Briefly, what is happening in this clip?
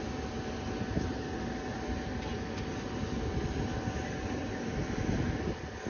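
Steady ramp noise from a parked Boeing 717-200 jet airliner.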